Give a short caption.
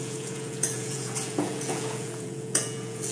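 Mixed vegetables and masala sizzling in a metal kadai just after water has been added.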